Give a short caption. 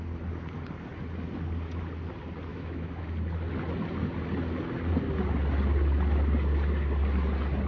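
Small Suzuki outboard motor on a 12-foot tin boat running steadily under way, a constant low hum mixed with water and wind noise.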